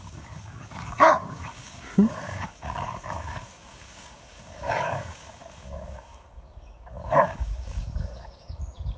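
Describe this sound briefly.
Dogs playing together, giving short, scattered barks and growls at irregular intervals.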